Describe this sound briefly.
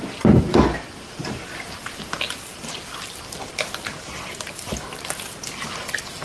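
Kitchen handling sounds.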